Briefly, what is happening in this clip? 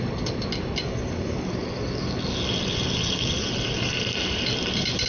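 Hot frying oil fizzing faintly around a wooden chopstick held in it, the small bubbles that show the oil is nearly hot enough for deep-frying.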